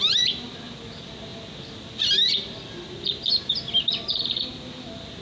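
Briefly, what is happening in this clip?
Six-month-old canary singing in short bursts.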